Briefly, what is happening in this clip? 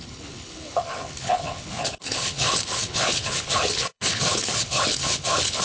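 Poppy seeds being ground on a flat stone slab with a stone roller (sil-nora).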